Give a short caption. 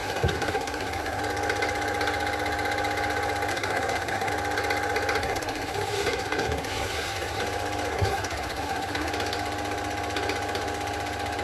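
Super 8 film projector running steadily: a constant mechanical whirr with a steady hum, broken by a few sharp clicks.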